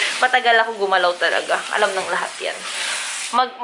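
People talking indoors over a steady hiss; the hiss cuts off suddenly near the end as a new stretch of talk begins.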